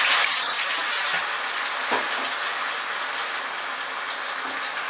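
Marinated chicken pieces sizzling steadily in hot oil in a kadai on high flame, easing slightly about half a second in, with a light knock about two seconds in.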